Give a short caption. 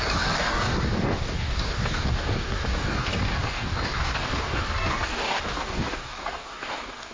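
Wind rushing over a point-of-view camera's microphone on a fast mountain-bike descent, mixed with the noise of the bike on the trail.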